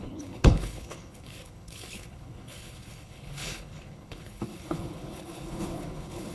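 BMX bike being ridden on a wooden ramp and a concrete driveway: a loud sharp thud about half a second in, then scattered smaller knocks and the clicking of the rear hub's freewheel.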